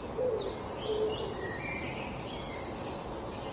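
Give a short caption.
Birds calling outdoors.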